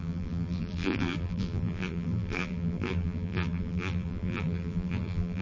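A person chewing a raw radish, with a crisp crunch about twice a second.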